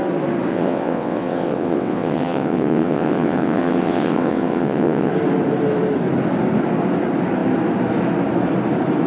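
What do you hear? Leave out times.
Several winged dirt-track sprint cars' V8 engines racing at full throttle, loud, their pitches rising and falling as they lap the oval.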